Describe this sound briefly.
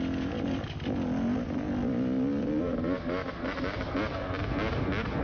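Enduro dirt bike engine running under the rider as it is ridden along a dirt trail, the revs rising and falling with the throttle.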